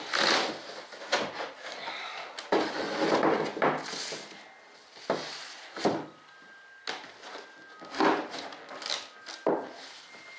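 Fibreglass airframe parts being handled and shifted on a wooden workbench: irregular rubbing and scraping, with a few sharp knocks.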